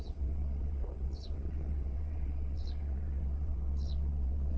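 Steady low wind rumble on the microphone, with a small bird repeating a short high falling chirp about every second and a bit. Near the end comes a brief, sharp crackling burst.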